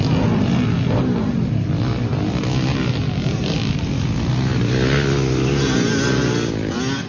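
Several motocross dirt bike engines running at race speed, revving up and down as the riders accelerate along the dirt track. Near the end one engine's pitch climbs and drops in clear sweeps.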